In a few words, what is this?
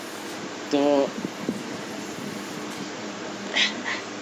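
speech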